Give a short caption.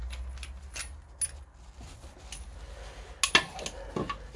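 Irregular metallic clicks, clinks and knocks of gloved hands and tools working on the distributor, spark plug leads and spark plugs of a UAZ 469 engine.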